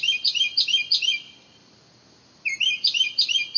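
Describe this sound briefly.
Northern mockingbird singing at night: a string of different phrases (chirps, quick whistled trills and harsh buzzy notes), each repeated several times before switching to a new one.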